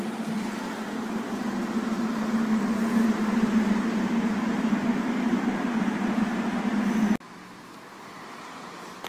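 SEPTA push-pull coaches passing close by at speed, a loud steady rush of wheels on rail with a strong low hum. It cuts off suddenly about seven seconds in, leaving a much quieter outdoor background.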